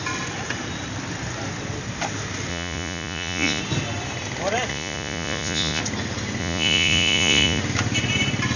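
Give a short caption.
Busy roadside food-stall ambience: steady traffic noise and unintelligible background voices, with frequent clinks and knocks of steel ladles, spoons and plates.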